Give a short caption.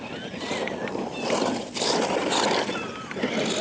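Radio-controlled monster truck driving across a dirt course.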